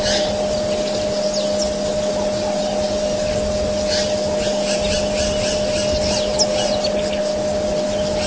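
Small birds chirping and twittering in short, high calls scattered through, over a steady electrical hum and low rumble.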